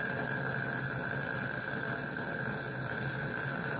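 A steady hiss with a faint high tone running through it, cut off suddenly at the very end.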